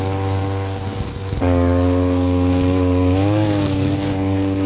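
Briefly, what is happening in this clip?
Brush cutter's small petrol engine running at speed while cutting grass and weeds, its pitch wavering as the cutting head meets the growth.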